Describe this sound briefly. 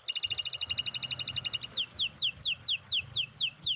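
Domestic canary singing long phrases of rapid repeated trills, each fast high note falling in pitch.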